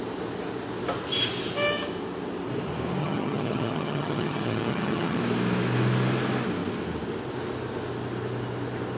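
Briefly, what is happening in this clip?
Heavy vehicle engines idling with a steady low hum.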